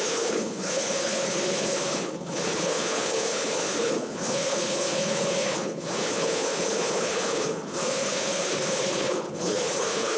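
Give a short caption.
Flat-bed textile screen printing machine running its squeegee carriage back and forth across the screen.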